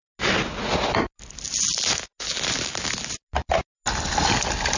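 Orange peel being torn off a jelly orange in several short, hard-cut snippets of crackly tearing, with a sharp snap about a second in. Near the end the peeled orange is pressed in a hand juicer.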